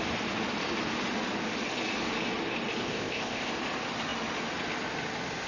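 Steady machinery noise of a factory workshop, an even rumble and hiss without a clear rhythm.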